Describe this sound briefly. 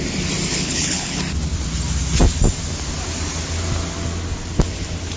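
Street noise with a motor vehicle's engine running close by, a steady low hum.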